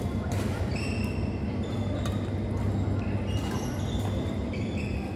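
Badminton rally: sneaker soles squeak briefly on the court floor over and over, and rackets hit the shuttlecock with several sharp taps, over a steady low hum.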